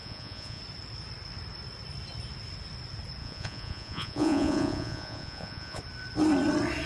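White tiger roaring twice, each a loud snarl of about a second that fades out, about two seconds apart.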